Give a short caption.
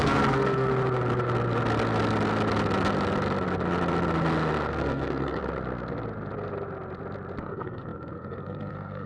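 GoPed GSR40 scooter's small two-stroke engine winding down in pitch as the scooter slows off the throttle.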